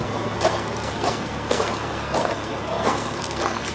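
Concrete pump truck's engine running steadily, with indistinct voices over it.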